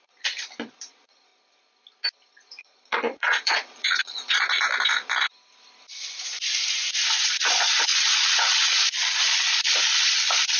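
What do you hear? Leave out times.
Kitchen cooking sounds. Utensils clink and scrape against a pan and dishes.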